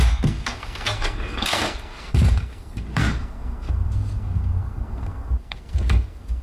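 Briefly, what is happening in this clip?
White metal folding step stool being unfolded and handled: a run of clanks and knocks with dull thumps.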